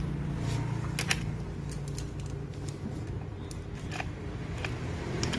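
A few scattered light metal clicks and rattles as a saw chain is handled and seated over the sprocket and 12-inch bar of an angle-grinder chainsaw attachment, over a steady low hum.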